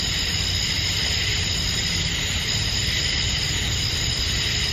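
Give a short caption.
A night chorus of crickets and other insects: several steady, overlapping high trills.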